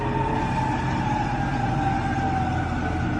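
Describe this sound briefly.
Heavy diesel container forklift running as it drives, a steady low engine rumble with a high whine that slowly falls in pitch.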